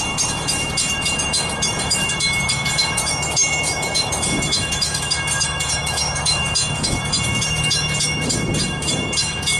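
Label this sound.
crossing bell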